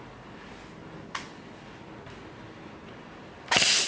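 A single shot from an airsoft Kriss Vector about three and a half seconds in, a short sharp crack of about half a second, fired through a chronograph to measure its muzzle velocity (it reads about 395 fps). A faint click comes a couple of seconds before.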